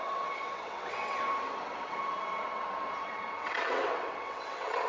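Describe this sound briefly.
Model wheel loader's hydraulic pump whining steadily as it works its bucket.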